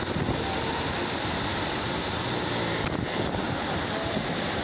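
Steady rushing noise of a moving train, heard from inside the carriage.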